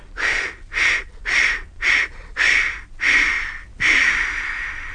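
A voice imitating a steam tank engine puffing slowly with breathy 'chuff' sounds, about seven puffs roughly half a second apart, then a long hiss of steam about four seconds in as the engine comes to rest.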